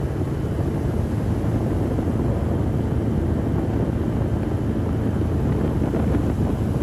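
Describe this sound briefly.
Airboat engine and propeller running loudly.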